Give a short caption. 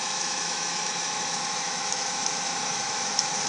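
A high-pressure rescue lifting bag leaking at its edge: a steady hiss with a faint whistling tone in it, unbroken throughout. The leak is a failure of the bag, the kind of defect that routine testing of lifting bags is meant to find.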